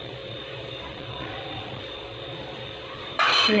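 A faint steady hum for most of the time, then near the end a sudden loud clatter of a steel spoon against a metal kadai, with speech following right after.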